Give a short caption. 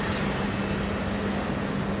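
Steady background noise with a low hum, broken by scattered short knocks and clinks.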